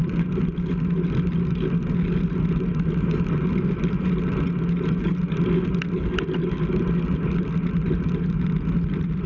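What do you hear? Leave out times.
Wind and tyre noise on a bike-mounted GoPro while a road bike rides along: a loud, steady low rumble, with a few faint clicks.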